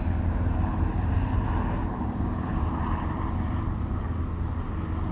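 An engine running steadily: a low, even drone.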